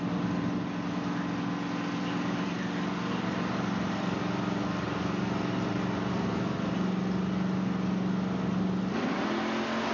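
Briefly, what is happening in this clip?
Super Stock drag car's V8 engine held at steady high revs on the starting line.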